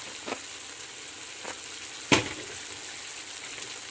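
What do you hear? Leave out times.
String beans and pork frying in a stainless steel wok: a steady low sizzle, broken by a few sharp clicks and knocks.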